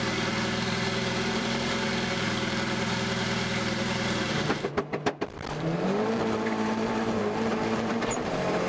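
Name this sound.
car engine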